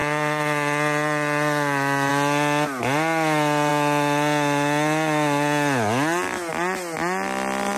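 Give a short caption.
Husqvarna chainsaw at full throttle cutting through a large stump, the engine pitch sagging and recovering several times as it loads up in the cut.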